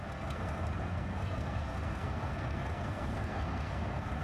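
Soviet BMP-1 infantry fighting vehicle's six-cylinder V diesel engine (UTD-20) running steadily, with a deep, continuous low rumble.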